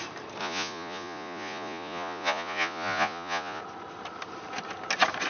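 Hand rummaging in the cavity behind a car's interior trim panel: soft rustling with scattered clicks and taps, more of them near the end.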